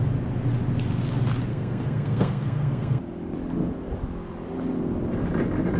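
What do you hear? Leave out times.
Produce being moved on a hand truck across a concrete floor: rattling, knocks and rustling of handling.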